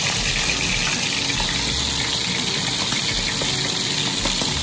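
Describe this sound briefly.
Saltfish pieces sizzling steadily in hot oil in a frying pan.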